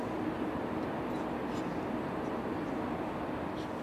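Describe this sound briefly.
A steady low mechanical rumble with a faint hum, from distant machinery.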